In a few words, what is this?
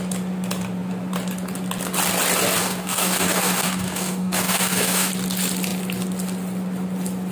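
plastic bag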